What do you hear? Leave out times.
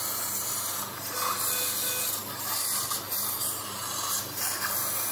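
Continuous scratchy rubbing and rustling noise, with irregular scrapes and a steady low hum underneath.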